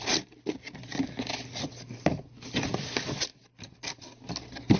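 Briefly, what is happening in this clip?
Corrugated cardboard comic storage box being folded and pressed together by hand: irregular scraping, rubbing and knocking as the flaps are creased and pushed into place.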